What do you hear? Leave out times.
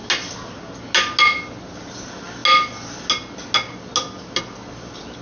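Kitchenware clinking: a run of about ten sharp knocks of a utensil against dishware, irregularly spaced, each with a short ring.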